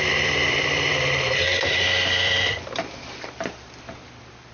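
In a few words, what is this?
instrument sharpener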